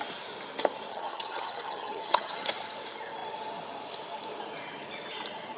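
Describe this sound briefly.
Forest ambience.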